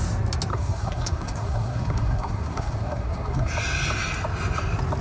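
Lada Vesta's turn-signal indicator ticking about three times a second inside the cabin, over the steady rumble of the car driving; a short hiss rises and fades about four seconds in.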